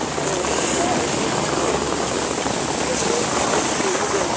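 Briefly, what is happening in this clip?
Steady rushing noise of skiing downhill: skis sliding over snow and wind on the microphone, with faint voices of other skiers in the background.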